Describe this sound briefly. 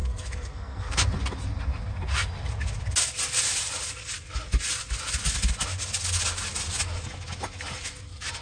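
Plastic cling film crinkling and masking tape being handled and pressed down by hand, with scattered clicks and rustles over a low rumble.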